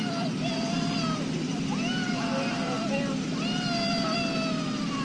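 A person's drawn-out, wavering wailing cries, several in a row with the pitch sliding up and down, over the steady hum of an idling vehicle.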